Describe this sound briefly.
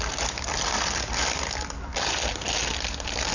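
Plastic packaging crinkling as it is handled close to the microphone, on and off, with a low steady hum underneath.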